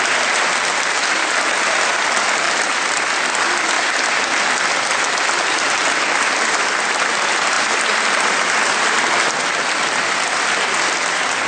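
Audience applauding steadily, a dense even clapping; the choir's last held chord dies away under the first moment of it.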